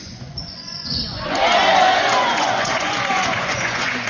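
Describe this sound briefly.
A basketball being dribbled on a hardwood gym floor, repeated thuds, with sneakers squeaking and voices echoing in the large gym.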